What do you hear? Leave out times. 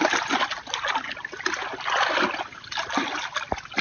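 Muddy water sloshing and splashing as hands grope through a shallow mud pool for fish, coming in repeated surges with small wet clicks.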